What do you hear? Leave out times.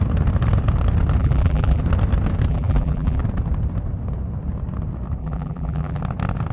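Space Shuttle Columbia's launch noise heard from the distant viewing area.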